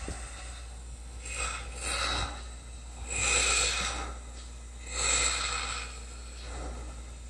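A series of hissing mouth breaths, one about every two seconds, taken around a home-built lidocaine atomizer wand held in the mouth, drawing the anaesthetic spray down toward the throat and trachea.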